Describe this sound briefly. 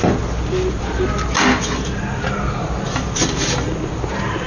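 Husk-on corn cobs being laid by hand into a deep steel cooking pot, with quiet rustling and a few knocks against the pot.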